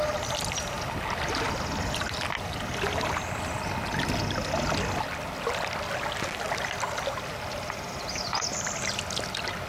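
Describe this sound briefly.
Water trickling and lapping around a drifting canoe.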